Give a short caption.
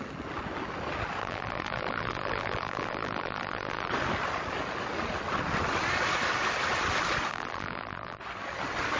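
In-flight sound aboard a Parrot Disco fixed-wing drone: air rushing over the microphone, with the whine of the electric pusher propeller motor coming and going in stretches and bending up and down in pitch as the throttle changes.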